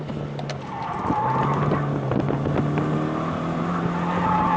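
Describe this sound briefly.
Inside the cabin, a SOHC car engine revs up and down through an autocross course, with the tires squealing through the corners.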